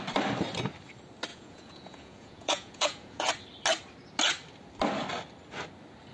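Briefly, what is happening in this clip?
Steel brick trowel working mortar: a short scrape as mortar is spread.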